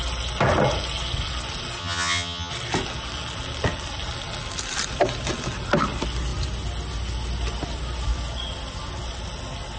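Sauce simmering and sizzling in a frying pan on a gas stove, a steady hiss, with a few sharp clicks and knocks, the loudest about four and a half and five and a half seconds in.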